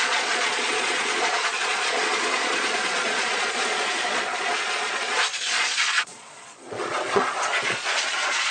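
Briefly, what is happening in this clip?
Handheld shower sprayer spraying a hard stream of water against a screen-printing screen's mesh, rinsing out emulsion loosened by the remover.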